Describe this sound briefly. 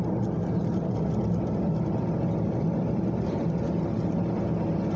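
Steady running noise of a car cruising along an open road, a low rumble of engine and tyres heard from inside the car. It stays even throughout, with no change in speed.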